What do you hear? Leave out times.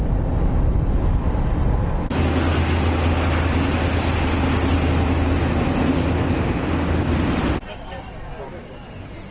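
Loud, steady road and engine noise heard from inside a moving vehicle on a highway.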